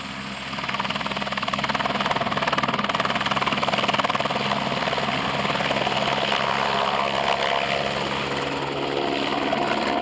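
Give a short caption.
Airbus AS350 Écureuil helicopter lifting off and flying low right overhead, its turbine and rotor loud with a fast, even blade chop.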